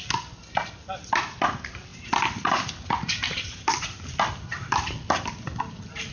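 A small rubber handball smacking repeatedly, off gloved hands, the wall and the pavement: a string of sharp, irregular hits, about two a second.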